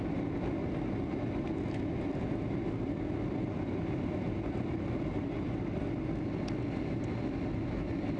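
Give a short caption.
Steady cabin noise inside a Boeing 757-200 climbing after take-off: engines at climb power and rushing air blend into an even, mostly low-pitched noise that does not change.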